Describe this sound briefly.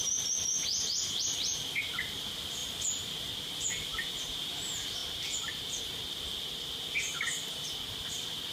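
Forest ambience: a steady, high insect drone runs throughout.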